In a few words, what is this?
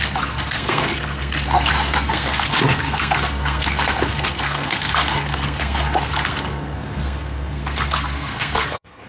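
water splashing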